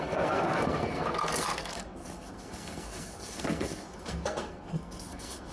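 Ice dispenser dropping ice cubes into a small cup, a clattering rattle for about two seconds, then a few light knocks and clicks.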